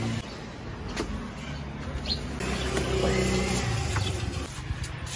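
A motor running steadily with a low hum that stops a little before the end, with a few light clicks.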